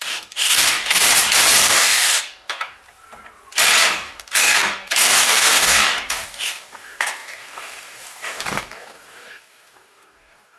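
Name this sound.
power drill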